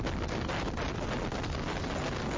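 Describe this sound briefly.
Steady, loud, low rumbling noise without breaks or pitch.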